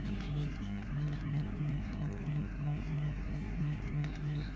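Steady electrical mains hum, an unchanging low buzz with many overtones, with a couple of faint ticks as wires are handled against plastic switch blocks.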